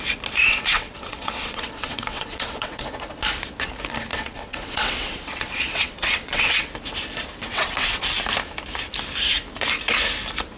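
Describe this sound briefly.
A sheet of 90 g paper being folded and creased by hand on a cutting mat, with a folding card pressed and drawn along the creases: soft rustling and scraping broken by short sharp clicks and taps.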